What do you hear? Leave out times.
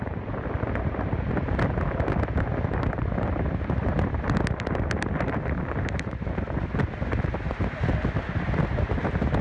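Loud, steady roar of Niagara Falls heard up close, with heavy wind buffeting and crackling on the microphone.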